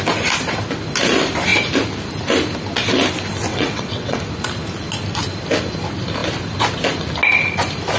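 Close-up eating sounds: chewing and mouth smacks, with the crinkle and rustle of the paper rice wrapper as food is picked from it by hand. There are small clicks throughout and one sharp, brief ringing click about three-quarters of the way through.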